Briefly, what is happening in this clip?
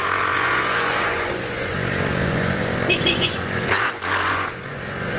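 Honda CG 150 Titan's single-cylinder four-stroke engine through a straight-through exhaust pipe, running under way, its note rising and falling with the throttle.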